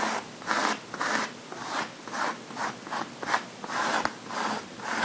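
Edge of a manila paper tag scraping gesso through a stencil on a craft tag: faint, repeated short scraping strokes, about two a second.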